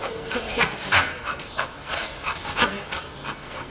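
A dog panting close by in quick, uneven breaths.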